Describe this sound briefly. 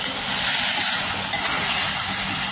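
Pork belly and kimchi sizzling in hot oil in an earthenware pot while being stir-fried, with the stirring utensil scraping and turning the food.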